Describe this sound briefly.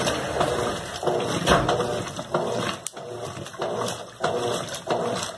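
Colormaq LCA11 top-load washing machine agitating a wash load.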